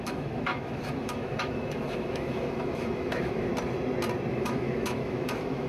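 A metal spatula taps and scrapes rhythmically on a large iron tawa, about three strikes a second, over the steady sizzle of chicken pieces steaming on the griddle. The sound starts after a brief gap at the very beginning.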